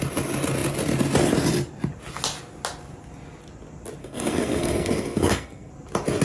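Scissors cutting through packing tape on a cardboard shipping box: quiet rasping slices in three stretches, with a few sharp clicks of the blades between them.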